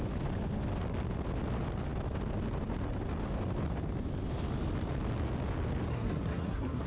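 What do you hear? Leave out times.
Loud, steady wind rush over the microphone of a Honda CB650R motorcycle at riding speed, heavy in the low end.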